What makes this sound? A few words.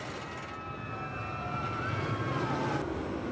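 roller coaster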